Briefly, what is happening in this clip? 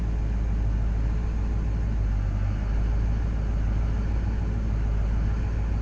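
Vehicle engine idling steadily, heard from inside the cab as a low, even rumble with a faint held whine.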